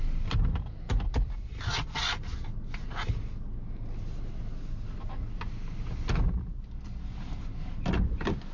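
Front passenger seat of a Honda Capa being folded flat: a few sharp clacks from the seat release and hinge, a rustle of fabric as the seatback goes down, and one loud click past halfway. Near the end come two clicks of the driver's door latch opening, all over a low steady hum.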